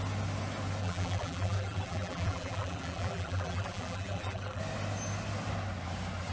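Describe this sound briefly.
Heavy diesel construction machinery running, a steady low engine drone with noise from the working machines over it.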